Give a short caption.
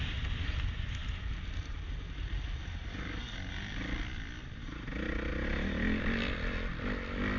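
Honda CRF450 motocross bike's single-cylinder four-stroke engine, heard from on the bike as it rides a dirt track, the revs rising and falling over and over as the rider accelerates and backs off.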